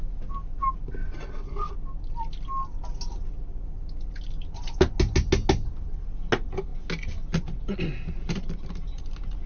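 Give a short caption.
Clicks, knocks and light clatter of a plastic drink bottle and its screw lid being handled on a wooden counter.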